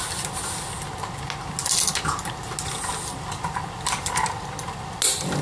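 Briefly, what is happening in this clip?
Wire strippers and stiff electrical wire being handled.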